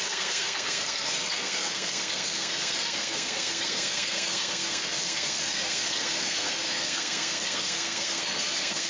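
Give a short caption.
Automatic cartoning machine with a bottle turntable running continuously: a steady, dense mechanical clatter of rapid clicks, with a faint steady hum over most of it.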